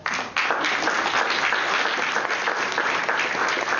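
Audience applauding, many hands clapping, setting in about half a second in and holding steady.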